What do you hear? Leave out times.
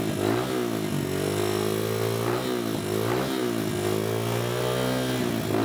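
Kawasaki KLX 150 BF's single-cylinder four-stroke engine breathing through a Pro Speed TX Series aftermarket exhaust, revved in repeated throttle blips.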